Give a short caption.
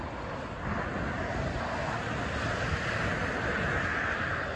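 Steady noise of dense expressway traffic, with the tyres and engines of cars and trucks passing continuously.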